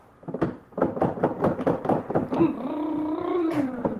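People's voices: a quick run of laughs, then one drawn-out, pitched vocal sound like an "ooh" that rises, holds and falls away.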